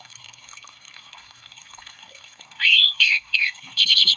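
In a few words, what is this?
thrush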